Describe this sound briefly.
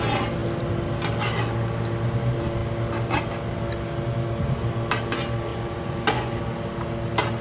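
Metal spoon clinking and scraping against an aluminium pan of water, about a dozen separate knocks at irregular intervals, over a steady low hum.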